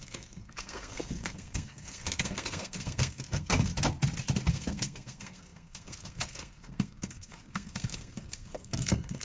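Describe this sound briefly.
Sea water splashing and sloshing against the side of a fishing boat as a rig of fish is hauled up to the surface.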